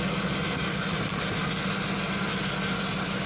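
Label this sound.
engine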